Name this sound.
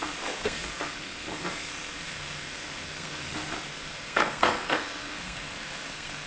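frying food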